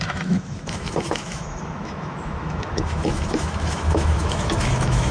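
Scattered light clicks and taps of a screwdriver working the mounting screws of a mass airflow sensor as it is seated in its plastic intake housing.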